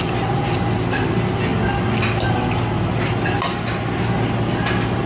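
Metal fork clinking and scraping against a ceramic plate while eating, in scattered light clicks with one sharper clink about two-thirds of the way through.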